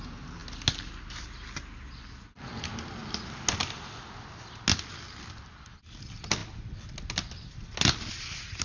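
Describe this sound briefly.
Aggressive inline skates hitting and grinding a homemade wooden rail: repeated sharp wooden knocks and clacks as the skates land on and hop off the plank, between stretches of wheels rolling on pavement. The sound breaks off abruptly several times.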